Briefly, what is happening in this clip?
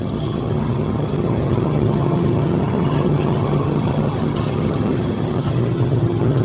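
Westinghouse motor of a vintage Lakewood S-223 box fan running: a steady rush of air with a noticeable motor hum and a vibration that has only just started and whose cause is unknown.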